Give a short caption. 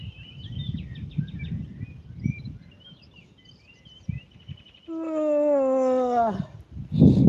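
Wind rumbling on the microphone.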